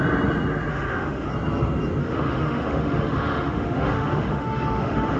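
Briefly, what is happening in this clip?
Distant engine drone, steady and slowly growing louder.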